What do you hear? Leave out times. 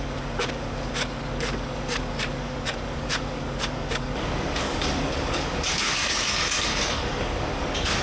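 Kubota skid steer loader's diesel engine running steadily as it works in the barn.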